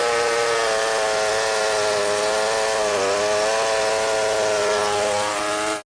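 Two-stroke gasoline chainsaw running at full throttle while ripping a log lengthwise into slabs. Its pitch dips briefly about halfway through, and the sound cuts off suddenly near the end.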